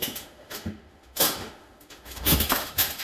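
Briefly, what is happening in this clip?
The removable bottom panel on the floor of a Frigidaire Gallery oven being pushed and seated into place.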